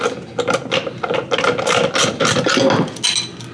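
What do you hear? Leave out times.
Hand socket ratchet clicking in repeated quick runs of ticks as it is swung back and forth, tightening the mounting bolts of a cast-iron pillow block bearing housing.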